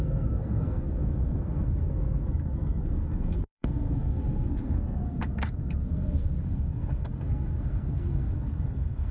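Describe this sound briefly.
Road and engine noise heard from inside a moving car.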